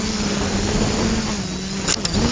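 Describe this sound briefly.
TBS Discovery Pro quadcopter's electric motors and propellers humming steadily, heard from the camera on board, with a thin high whine above.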